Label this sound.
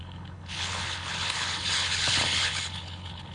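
servo motor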